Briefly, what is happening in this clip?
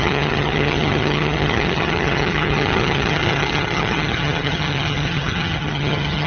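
Farm tractor's diesel engine running steadily at low speed, heard from the driver's seat close to its exhaust stack.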